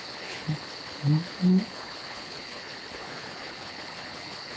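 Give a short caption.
Steady chirring of night insects such as crickets, a continuous high trill. It is broken a few times by brief, low vocal sounds.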